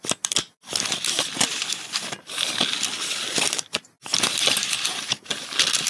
Sound effects > Objects / House appliances
Pulling and retracting an old tape measure.